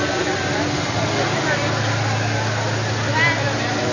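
Indistinct chatter of a crowd of people, with no single voice standing out, over a steady low hum that grows stronger about a second in.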